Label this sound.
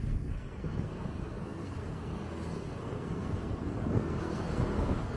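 traffic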